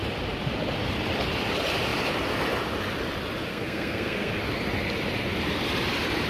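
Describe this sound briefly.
Ocean surf washing in a steady rush that swells a little now and then, with wind blowing on the microphone.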